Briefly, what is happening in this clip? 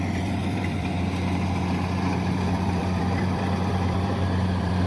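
Kubota combine harvester running close up while it cuts and threshes rice, a steady loud engine hum.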